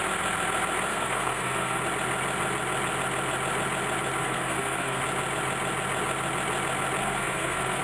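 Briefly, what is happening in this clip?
Diesel farm tractor engine started, heard from inside the cab.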